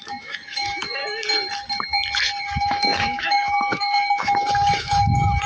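Goats bleating now and then among the herd, under a steady high-pitched tone. A low rumble comes near the end.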